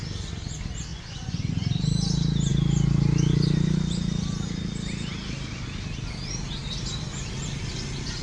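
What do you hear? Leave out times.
Many songbirds singing at once, a dense mix of chirps, trills and whistles.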